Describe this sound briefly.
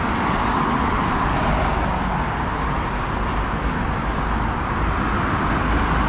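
Steady motor-vehicle road noise: a continuous low rumble with a hiss over it, unbroken and even in level.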